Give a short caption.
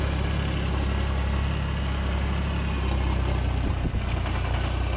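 Force Orchard mini tractor's diesel engine running steadily as it drives through a flooded, muddy field.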